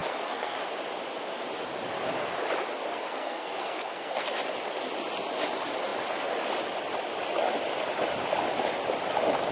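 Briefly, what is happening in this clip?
Shallow water lapping and washing over a pebble shore, with splashing from a dog wading and dunking its head in the water.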